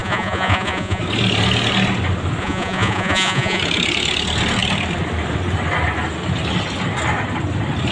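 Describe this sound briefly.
Concrete mixer's engine running steadily during a concrete pour.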